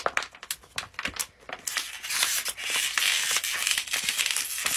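Plastic water bottle crackling and crinkling as it is wrung by twisting it in both hands. First come separate clicks, then from about two seconds in a dense, continuous crackle.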